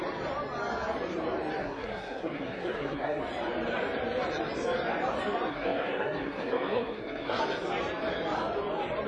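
Many overlapping conversations in a large room: a steady murmur of indistinct crowd chatter with no single voice standing out.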